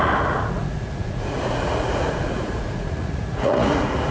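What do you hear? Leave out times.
A woman's breathing while holding a plank.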